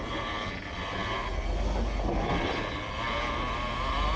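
Jeep Wrangler TJ engine running at low speed as it crawls down a rocky trail, with a wavering whine rising and falling through the second half.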